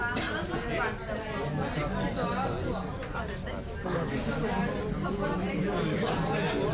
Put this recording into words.
bar at Praça dos Poveiros at night